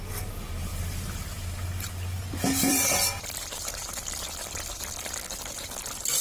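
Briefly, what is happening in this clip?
Metal ladle stirring and scraping in a metal kadai of egg and tomato curry, with a run of short clinks of metal on metal.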